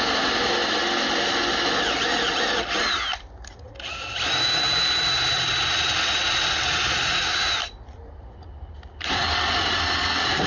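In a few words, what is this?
cordless drill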